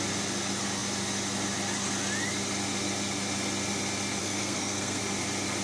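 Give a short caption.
Milling machine running with its spindle bit cutting into an aluminium bar.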